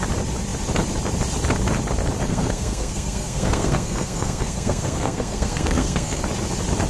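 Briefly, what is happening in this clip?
Train running at speed, heard from a coach window: a steady rumble of wheels on rails with irregular clicks and clacks over the rail joints.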